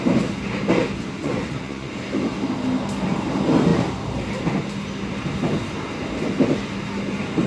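Passenger train running, heard from inside a stainless-steel INKA coach: a steady hum under a continuous rumble, with irregular knocks from the wheels on the track.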